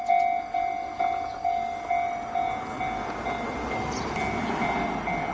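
Level-crossing alarm bell ringing in a gentle tone, about two strikes a second. From about two and a half seconds in, the rumble of an approaching Kintetsu train rises and covers the bell.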